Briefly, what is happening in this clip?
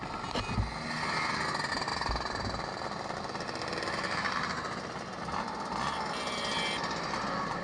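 Several Vespa scooters' engines running together as a group rides in close formation, heard from a scooter on the move, with irregular low thumps of wind buffeting the microphone.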